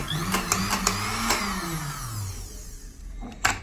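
Sewing-machine motor run through its foot-pedal speed regulator: it spins up with a rising whine, then winds down and stops about two and a half seconds in. A couple of sharp clicks near the end.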